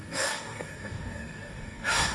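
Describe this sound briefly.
A hiker breathing near the microphone.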